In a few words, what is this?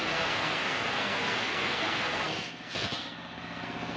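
circular saw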